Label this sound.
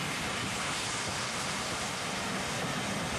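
steam train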